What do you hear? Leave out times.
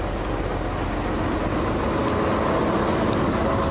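A BB303 diesel-hydraulic locomotive passes at close range, its diesel engine running loudly and steadily, with a few sharp clicks.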